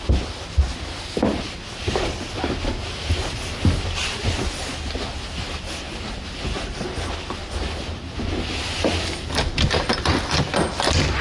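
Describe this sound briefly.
A few dull thumps of footsteps on carpeted stairs.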